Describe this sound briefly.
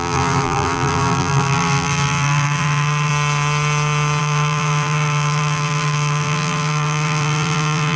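New model airplane engine running in on a test stand.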